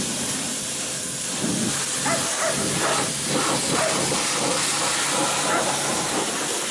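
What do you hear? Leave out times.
Pressure washer jet spraying into a car's empty engine bay: a loud, steady hiss of high-pressure water with irregular spatter as the lance moves over the surfaces.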